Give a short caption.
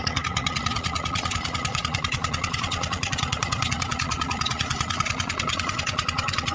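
Old Petter stationary diesel engine running steadily under load, driving a tubewell pump through a flat belt.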